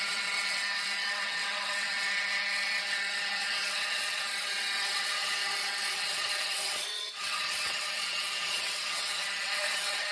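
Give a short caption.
Oscillating multi-tool with a thin diamond grout-removal blade running, grinding old grout out of the joints between floor tiles.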